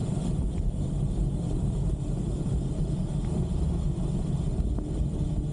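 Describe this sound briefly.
Wind buffeting the microphone of a camera on a moving bicycle, with road noise.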